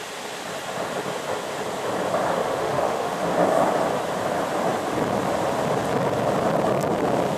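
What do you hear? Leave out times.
Steady rain falling on trees.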